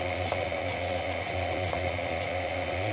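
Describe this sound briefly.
Compact desktop laser engraver running as it burns a design into paper: a steady low hum with a faint high-pitched whine and a few faint ticks.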